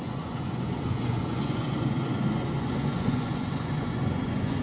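Steady low rumble of a car's engine and tyres, heard from inside the moving cab.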